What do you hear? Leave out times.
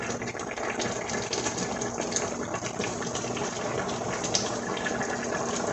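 A pan of lentil stew simmering while a wooden spoon stirs it, with faint bubbling and sloshing of the liquid.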